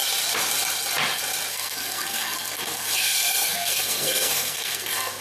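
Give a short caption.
Wooden spoon stirring and scraping around a metal saucepan on a gas hob, in bursts.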